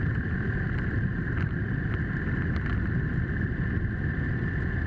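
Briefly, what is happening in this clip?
Steady road and wind noise from a vehicle driving along a paved road, with a constant high hum over a deep rumble and a few light ticks.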